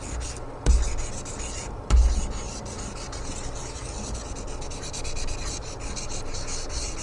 Sound effects > Objects / House appliances
A Crayola colored marker popping open it's top, writing and closing it's top.